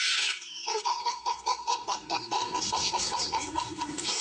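Baby laughing hard: a high squeal at first, then a quick run of short, pitched laughs, about five a second.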